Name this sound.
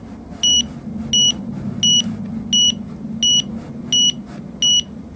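stud detector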